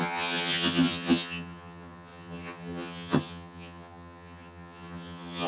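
Plastic trim pry tools being handled: a flurry of light clattering and clicking, then quieter, with a single sharp click a little past halfway and another near the end.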